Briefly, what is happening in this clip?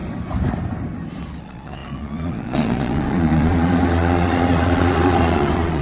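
Peterbilt 320 garbage truck with an Amrep HX-450 automated side-loader arm, running as it works the arm and pulls forward.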